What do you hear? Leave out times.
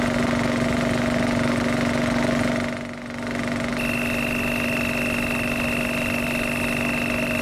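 Eerie ambient drone on a horror film soundtrack.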